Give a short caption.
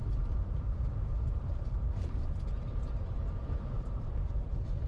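Semi truck's diesel engine and road noise while driving: a steady low rumble.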